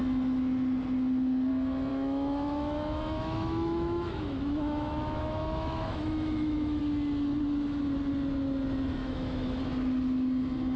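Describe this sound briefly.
Kawasaki Ninja ZX-6R's inline-four engine running under way, its note sliding slowly lower as the bike eases off.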